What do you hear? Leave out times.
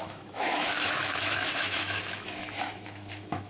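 Dried soya chunks being tipped into a steel bowl of hot water, making a rush of small splashes.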